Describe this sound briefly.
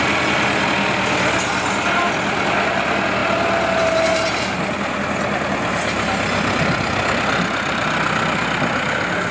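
Massey Ferguson 385 tractor's diesel engine running steadily under load as it pulls a potato planter through the ridged field.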